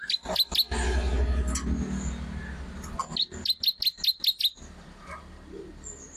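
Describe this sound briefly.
Caged ciblek (bar-winged prinia) singing loudly.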